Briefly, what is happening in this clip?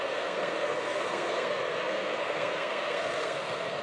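Sea Harrier jump jet hovering.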